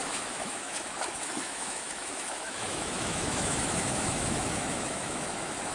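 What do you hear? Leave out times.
Small waves breaking and washing up over shallow water.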